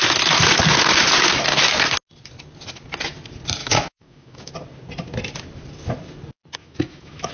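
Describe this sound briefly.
Hands handling groceries and kitchen containers: packaging crinkling and tearing, with clicks and knocks of plastic and glass containers set down and opened. It comes in short bursts broken by abrupt cuts.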